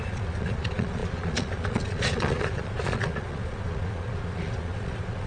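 A cardboard medicine carton and its foil-sealed blister pack being handled, with scattered crinkles and clicks, most of them in the first half. A steady low hum runs underneath.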